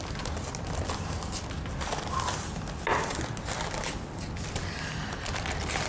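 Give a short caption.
Sheets of paper crinkling and rustling as they are peeled off rolled-out pie crust dough.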